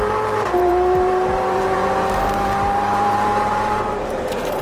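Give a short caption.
Corvette ZR1's supercharged V8 heard from inside the cabin.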